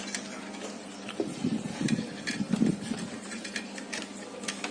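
Light handling noise from a replacement deflection yoke and its wires being handled on a CRT television's picture-tube neck: scattered small clicks and rubbing, with a few soft knocks between about one and three seconds in.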